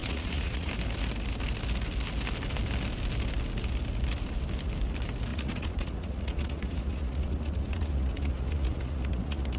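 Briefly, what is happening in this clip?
A car driving, heard from inside the cabin: a steady low rumble of engine and tyres on the road.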